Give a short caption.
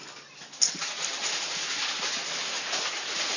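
A kitten's rattle toy shaken and batted about on carpet.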